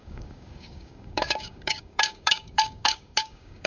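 Wire whisk and enamelware bowls clinking: a run of about nine sharp metal taps, roughly three a second, each with a short ring, while the wet mix is poured out of one enamel bowl into another.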